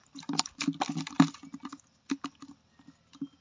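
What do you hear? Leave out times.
Small fish flapping against the sides and bottom of a plastic bucket holding a little water.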